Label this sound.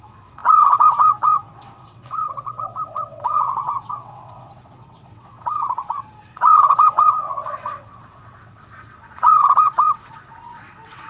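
zebra dove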